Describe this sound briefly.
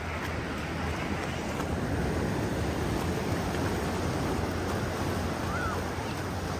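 Ocean surf washing up a sandy beach in a steady wash, with low wind rumble on the microphone.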